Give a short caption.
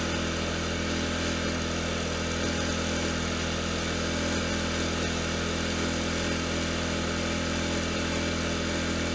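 Riding lawn tractor's engine running steadily while the tractor drives along, an even drone that holds the same pitch and level throughout.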